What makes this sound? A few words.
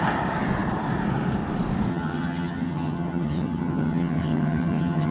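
engine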